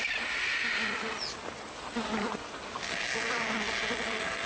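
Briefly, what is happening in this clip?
Flies buzzing around a dead hippopotamus swollen in the heat.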